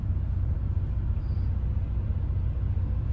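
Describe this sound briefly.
Bus engine idling, a steady low rumble heard inside the passenger cabin while the bus stands still.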